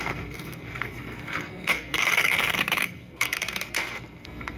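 Ice cubes rattling and clinking in clear plastic cups, with a louder stretch of about a second of shaking about two seconds in, then a quick run of clicks.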